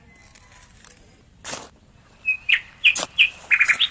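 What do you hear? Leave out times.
Small birds chirping in short bursts of high notes, ending in a fast trill of descending chirps.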